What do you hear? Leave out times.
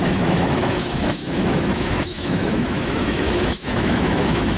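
Freight train cars (tank cars, boxcars and covered hoppers) rolling past close by: steady, loud wheel-on-rail noise with an on-and-off high-pitched squeal from the wheels.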